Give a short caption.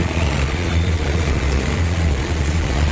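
Steady low rumble of road traffic, with motor vehicles running.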